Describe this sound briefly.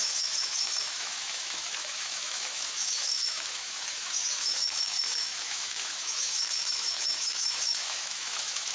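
Tropical forest ambience.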